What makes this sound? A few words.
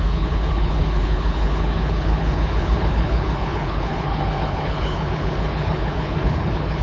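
diesel locomotive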